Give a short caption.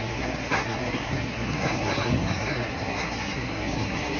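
Komatsu PC70-8 excavator's diesel engine running steadily while the boom and bucket dig, with a few short knocks through the run.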